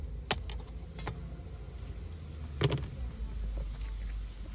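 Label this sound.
screwdriver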